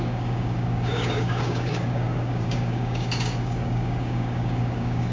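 A steady low hum, with a few faint short clicks and distant voice-like sounds over it.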